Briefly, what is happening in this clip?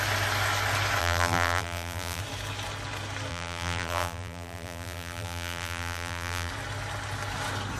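Food sizzling in a nonstick frying pan while a spatula stirs chicken, vegetables and boiled macaroni, with light scraping clicks.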